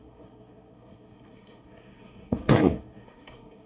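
A short, loud exclamation in a woman's voice about two and a half seconds in, reacting to the pipe cleaner that holds the mesh ruffle snapping; quiet handling of the wire frame and mesh before it.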